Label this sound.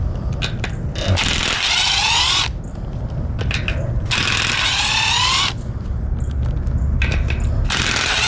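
power drill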